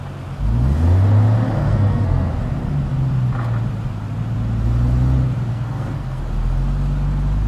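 Engine of a heavy six-wheeled truck loaded with logs, revving up about half a second in and then pulling steadily under load as it fords a river, with small rises and falls in pitch. Rushing river water runs underneath.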